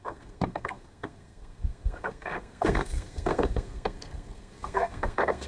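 Irregular knocks, clicks and rustles of fishing gear being handled in a small boat. A low steady hum comes in near the end.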